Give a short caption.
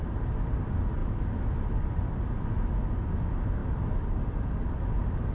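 Car travelling at highway speed: steady tyre and wind noise with a deep rumble and a faint steady whine.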